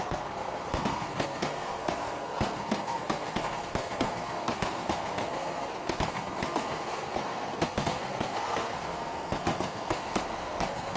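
Fireworks display: a dense, unbroken run of sharp bangs and crackles from bursting aerial fireworks, several a second.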